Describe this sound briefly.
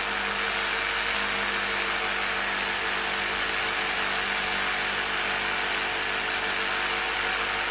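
Jigsaw starting up and cutting steadily into the edge of a wooden door, following the marked line for a lock hole.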